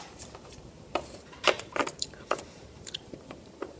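Irregular small clicks and rustles of handling: a folded paper note and plastic toy cat figures being picked up and set down on a wooden floor.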